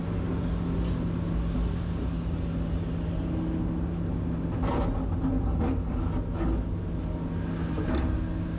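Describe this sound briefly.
Excavator's diesel engine running steadily from inside the cab while the hydraulics work the boom and bucket digging and dumping dirt.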